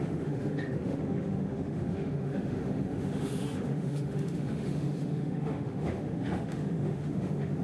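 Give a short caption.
Tram running along street track, heard from inside the car: a steady low rumble with many scattered clicks and knocks from the wheels on the rails.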